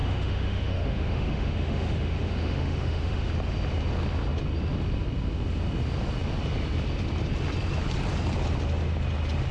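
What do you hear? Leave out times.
Side-by-side UTV running steadily as it drives along a rough trail, heard from on board: a low engine rumble with a high whine that slowly drifts in pitch.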